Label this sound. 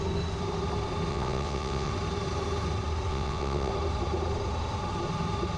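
motorcycle engine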